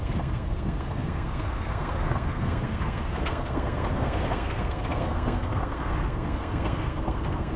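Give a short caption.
A car driving over a rough, broken road: steady engine and tyre noise with a deep rumble, with some wind on the microphone.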